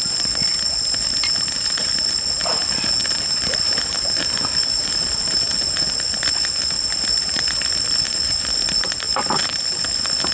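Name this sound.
insects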